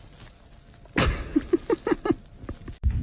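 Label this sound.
cat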